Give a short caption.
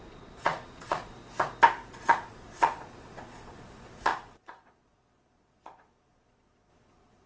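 Kitchen knife cutting garlic and button mushrooms on a wooden cutting board.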